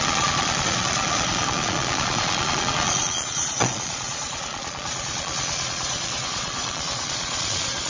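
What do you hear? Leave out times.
Engine of a homemade bandsaw sawmill running steadily while the band blade cuts through a hard jowar (johar) log.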